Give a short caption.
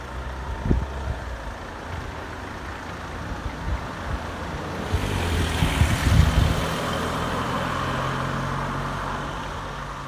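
A motor vehicle passing on the road: a low engine hum.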